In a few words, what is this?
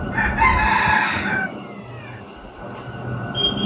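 bird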